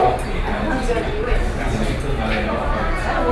三星蔥牛肉麵館, Jiaoxi Township - In the restaurant
In the restaurant, Traffic Sound
Sony PCM D50+ Soundman OKM II
21 July 2014, ~20:00